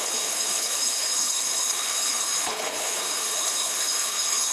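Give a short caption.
Die forging hammer striking a hot workpiece in a few separate blows.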